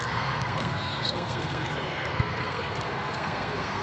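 Echoing hubbub of a busy indoor volleyball hall: many voices chattering at once, with scattered thuds of volleyballs being hit and bounced, and a short high squeak about a second in.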